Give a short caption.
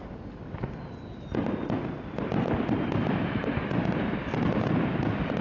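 Starmine fireworks barrage: a rapid, continuous run of shell bursts and crackling.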